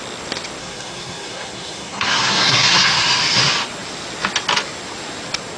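Light mechanical clicks from an 1892 Empire No. 1 typewriter being handled. In the middle comes a rasping slide of about a second and a half, followed by a quick cluster of clicks.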